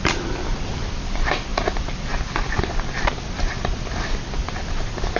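Trading cards being slid across one another and fanned out by hand: faint, irregular clicks and flicks of card stock.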